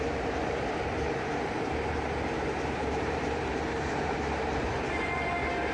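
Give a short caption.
Railway locomotive running at a station, giving a steady low hum.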